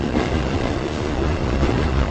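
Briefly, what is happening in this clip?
CSX freight train rolling past at speed: a steady heavy rumble of rail cars with a running patter of wheel clicks over the rail joints.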